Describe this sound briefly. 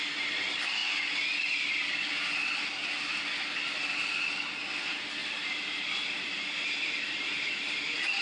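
Small wheeled robot's electric drive motors whining as it drives along.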